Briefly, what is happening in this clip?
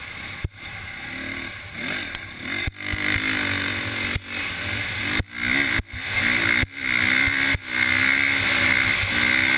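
Dirt bike engine revving up and down as the bike is ridden hard over sand, heard from a helmet-mounted camera with wind noise on the microphone. The revs climb and drop again and again, with frequent brief knocks and breaks in the sound.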